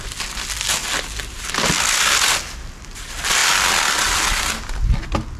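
Packing material rustling and crinkling as it is pulled out of a rod shipping tube. It comes in two long bursts, about two seconds and three and a half seconds in, with a few small clicks and knocks around them.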